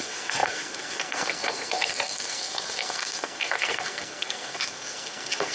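Kittens scampering and play-fighting on weathered wooden planks: a quick, uneven run of light pattering and scratching from paws and claws on the boards, busiest in the first half.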